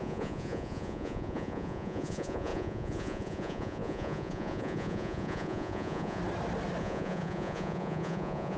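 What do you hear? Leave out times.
Passenger railroad cars rolling slowly past: steel wheels on rail in a steady rumble, with clicks as the trucks cross rail joints and a low steady hum underneath.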